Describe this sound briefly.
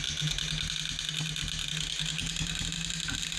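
Welding arc at a robot-held welding torch crackling rapidly and steadily as it deposits molten metal to build a free-standing metal rod, over a low steady hum.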